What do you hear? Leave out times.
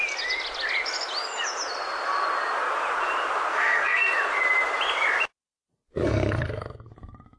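A lion roaring.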